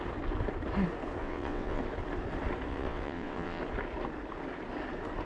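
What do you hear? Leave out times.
Bicycle riding noise heard from a bike-mounted action camera: a steady rush of tyres rolling over the road surface and wind on the camera's microphone, dotted with frequent small clicks and rattles.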